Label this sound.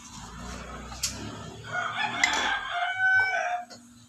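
rooster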